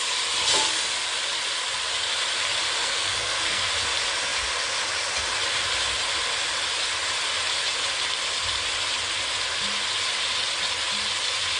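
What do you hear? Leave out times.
Raw chicken pieces sizzling in hot oil in a metal pot with garlic, onion and ginger, with a wooden spoon scraping and knocking against the pot as they are stirred.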